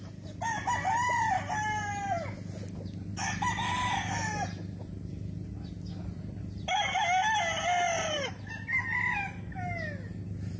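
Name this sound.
rooster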